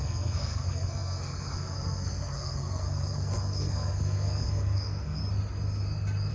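Crickets trilling steadily and faintly over a low steady hum.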